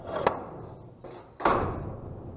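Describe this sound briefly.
Three knocks, the last one loudest, with scraping between them, echoing in a corrugated-metal garage as things are handled.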